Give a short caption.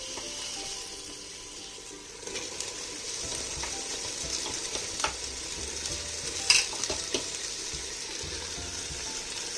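Raw chicken pieces sizzling in hot oil and masala in a pressure cooker.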